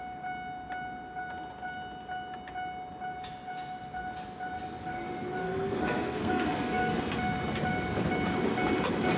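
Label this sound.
railroad crossing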